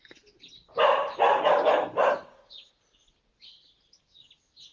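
A dog barking: a quick run of about four loud barks about a second in.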